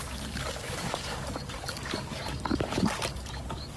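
Hands sloshing and splashing through shallow muddy water while groping for fish, with a couple of louder splashes about three seconds in. A faint short chirp repeats about three times a second in the background.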